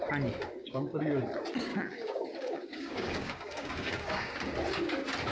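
Domestic pigeons cooing in a small loft, with a single sharp knock about two seconds in.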